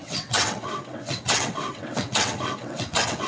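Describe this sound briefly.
Old 20 HP single-cylinder stationary diesel engine firing in slow, separate sharp beats. The beats come steadily closer together as the engine picks up speed after starting.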